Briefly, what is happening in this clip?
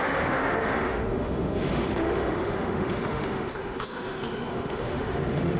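Table tennis ball clicking back and forth off bats and the table in several short rallies, with voices and hall noise around them.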